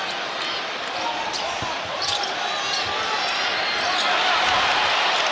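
Basketball game sound in an arena: a steady crowd din with a basketball being dribbled on the hardwood court. A few short high squeaks come about two to three seconds in.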